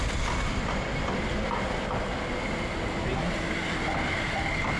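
Steady low rumble of an idling car heard from inside the cabin, with a thin steady high whine over it and a few faint scattered clicks.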